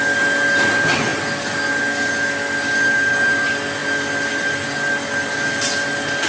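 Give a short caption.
Factory machinery running steadily with a high whine and a lower hum over a noisy mechanical hiss.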